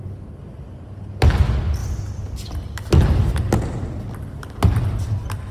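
Table tennis rally: the ball struck by the rackets and bouncing on the table, a sharp click about every second, starting about one and a half seconds in, echoing in a large sports hall.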